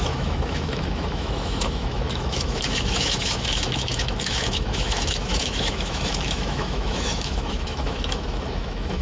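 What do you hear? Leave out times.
Heavy rain falling on a car's roof and windows, heard from inside the cabin as a steady wash of many small taps over the car's low hum.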